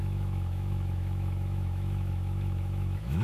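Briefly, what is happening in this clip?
Ferrari 458 Spider's 4.5-litre naturally aspirated V8 idling with its exhaust valves held open.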